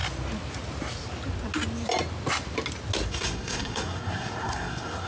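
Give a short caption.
Kitchen utensils and dishes clinking and knocking: a handful of irregular sharp strikes.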